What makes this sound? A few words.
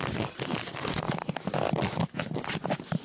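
handling noise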